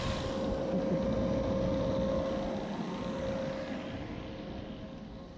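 Refrigerant recovery machine running, a steady mechanical whir with a constant whine, growing fainter over the last few seconds.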